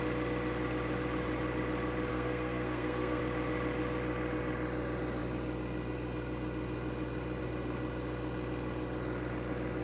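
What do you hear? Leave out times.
John Deere subcompact tractor's three-cylinder diesel engine running steadily as it pulls a box blade through wet soil, with a steady whine over the engine note.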